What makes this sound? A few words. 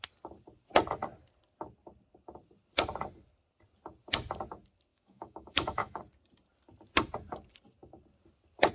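machete chopping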